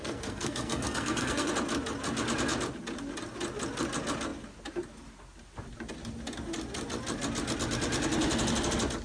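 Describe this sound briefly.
Electric sewing machine stitching a curved quilt seam, its needle running in a fast, even clatter.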